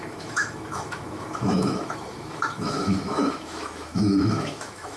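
A man chewing a mouthful of salame, with soft mouth noises, a few small clicks and several short low murmurs.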